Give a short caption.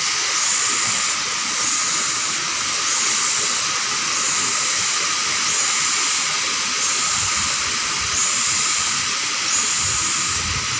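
Steady rushing hiss of a distant waterfall.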